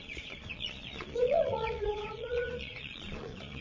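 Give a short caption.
A flock of young broiler chickens peeping continuously in rapid high chirps.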